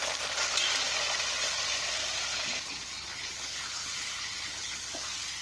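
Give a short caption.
Raw chicken pieces dropped into hot cooking oil in a karahi, sizzling and frying.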